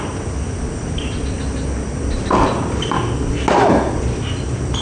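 Tennis balls being struck by rackets during a practice rally on a hard court: a few sharp pops in the second half, the loudest about three and a half seconds in.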